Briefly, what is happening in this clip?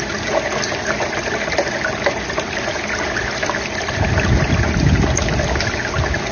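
Steady rain, with runoff dripping and trickling off the edge of an asphalt-shingle roof and splashing into standing water below, full of small drip ticks.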